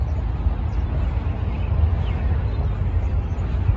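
Outdoor ambience: a steady low rumble on the microphone with a few faint bird chirps.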